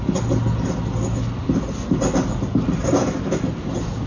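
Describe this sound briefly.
Metal nib of a feather quill dip pen scratching across paper in faint, uneven strokes, with a few sharper ticks.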